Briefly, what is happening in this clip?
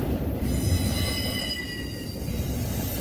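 Norfolk Southern freight train rolling past, its steel wheels rumbling and clicking on the rail with bits of squeal.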